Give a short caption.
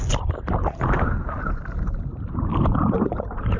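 Wind buffeting the microphone of a board rider's camera.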